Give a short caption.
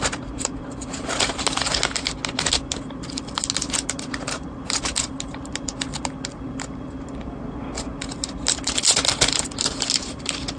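Packaging being handled up close: paper or plastic crinkling and tearing in irregular bouts, with scattered small taps and clicks.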